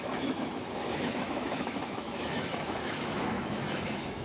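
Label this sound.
train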